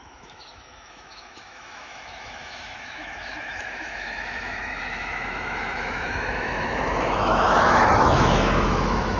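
A passing vehicle, growing steadily louder to a peak about seven and a half seconds in and then starting to fade.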